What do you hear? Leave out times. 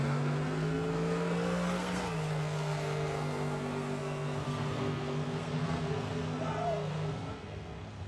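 Ford Mustang GT's V8 on a drag-strip pass.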